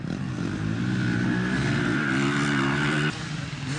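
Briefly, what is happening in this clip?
Enduro motorcycle engines revving hard as riders accelerate past, the pitch rising and falling with throttle and gear changes.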